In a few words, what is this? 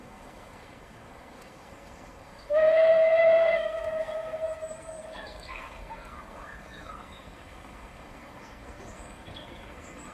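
steam whistle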